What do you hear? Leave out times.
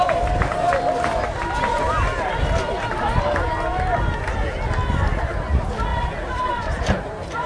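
Indistinct voices of players and spectators calling and shouting around an outdoor football field, with a low rumble under them and a few sharp clicks.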